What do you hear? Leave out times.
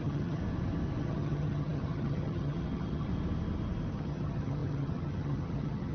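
Steady cabin noise of an aircraft in flight.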